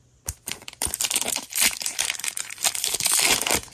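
Foil wrapper of a Pokémon Trick or Trade booster pack crinkling and tearing open. A few light clicks, then a dense crackle from about a second in.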